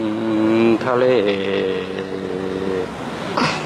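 A man singing in a slow, chant-like way, holding two long steady notes, the second lasting about two seconds, with a short breathy rush near the end.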